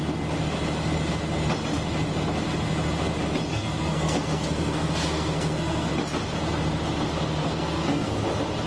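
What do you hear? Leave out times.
Diesel railcar running along the line, heard from the driver's cab: a steady engine drone with the wheels clicking over rail joints.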